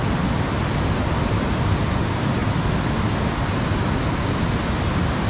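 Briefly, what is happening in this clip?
Steady rush of a waterfall, a dense even roar of falling water.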